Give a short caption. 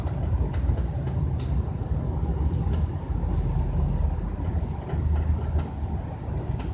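MAN ND323F (Lion's City DD) double-deck bus running along the road, heard from inside the upper deck.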